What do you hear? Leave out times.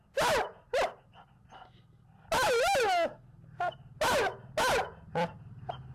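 Golden retriever vocalising in a quick string of short yips and barks mixed with a few longer, wavering whine-howls, very loud and clipping close to the microphone.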